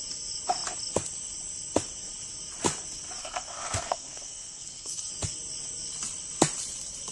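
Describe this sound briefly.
Steady high-pitched chorus of night insects.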